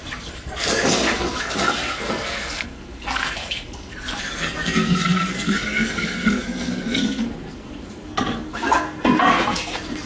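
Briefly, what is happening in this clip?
Glass beakers and flasks clinking and knocking against each other and the sink while being washed, with stretches of sanitizer water sloshing and being poured.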